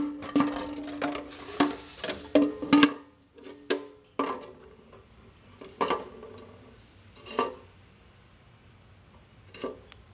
Hae-An Temple海安宮 - Getting the water from the well
Getting the water from the well 打井過程聲
West Central District, Tainan City, Taiwan, March 2014